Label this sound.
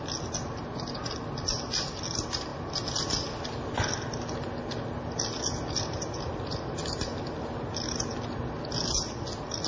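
poker chips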